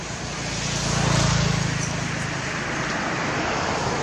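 A motor vehicle passing on a road: engine hum and road noise swell to a peak about one and a half seconds in, then ease back into steady traffic noise.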